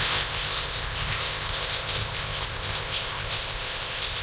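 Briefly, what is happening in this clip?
Heavy rain pouring onto wet pavement, a steady dense hiss of downpour.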